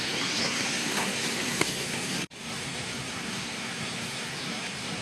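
Outdoor forest ambience: a steady hiss with a few faint bird chirps in the first half. It cuts out for an instant about two and a half seconds in, then carries on.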